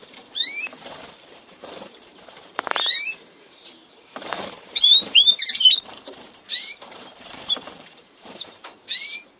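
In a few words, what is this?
goldfinch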